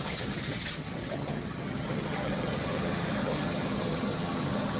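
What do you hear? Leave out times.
Truck-mounted vacuum loader running with a steady rushing noise, its wide suction hose drawing plastic bottles in with scattered clattering of plastic.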